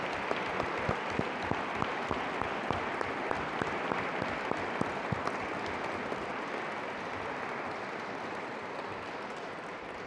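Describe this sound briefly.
Audience applauding.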